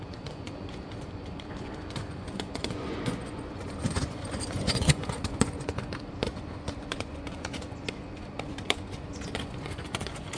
This is the recording of the sound of the Highline on our NYUAD campus.